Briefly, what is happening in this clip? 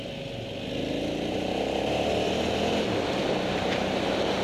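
Motorcycle engine running while riding along a gravel track, mixed with wind rushing over the microphone.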